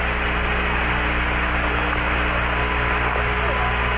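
Steady hiss and electrical hum of the Apollo air-to-ground radio link with no voice on it, fairly quiet, with a couple of faint brief chirps in the middle.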